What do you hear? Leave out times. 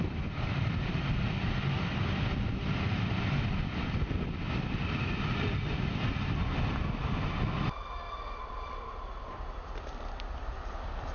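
Passenger coaches of an express rolling past at speed, a steady rumble of wheels on rail.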